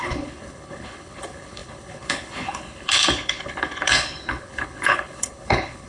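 Jar of garlic being opened and handled: a few sharp clinks and knocks with a short ring, roughly a second apart in the second half.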